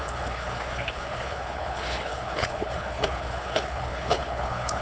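Someone eating: four short, sharp clicks about half a second apart in the second half, over a steady low hum.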